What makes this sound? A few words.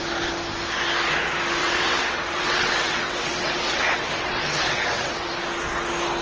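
sanding board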